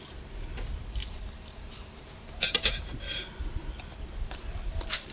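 Cutlery clinking and scraping against a dish while a meat pie is cut and eaten, with a cluster of sharp clinks about two and a half seconds in.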